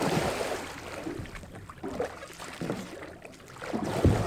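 Water splashing and sloshing around a capsized sea kayak as the paddler sweeps a wooden Greenland paddle through the water, trying to roll back up. The splashes come irregularly, a few stronger than the rest.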